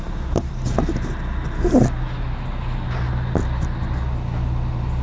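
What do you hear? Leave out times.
Dump truck's diesel engine running steadily in a low hum.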